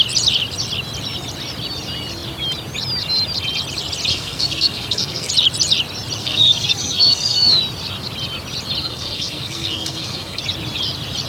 Tall Grass Prairie - Birds singing in the countryside, Oklahoma, USA
Early morning birds singing in the tall-grass prairie reserve in Oklahoma, USA. Sound recorded by a MS setup Schoeps CCM41+CCM8 Sound Devices 788T recorder with CL8 MS is encoded in STEREO Left-Right recorded in may 2013 in Oklahoma (close to Pawhuska), USA.